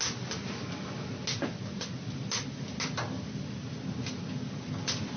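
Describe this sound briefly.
About fifteen short, sharp clicks at irregular intervals, over a low steady hum.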